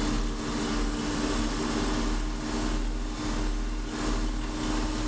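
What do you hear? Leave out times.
John Deere 4630 tractor's turbocharged six-cylinder diesel running steadily under load while pulling a chisel plow, heard from inside the cab.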